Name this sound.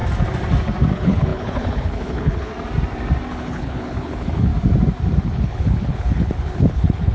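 wind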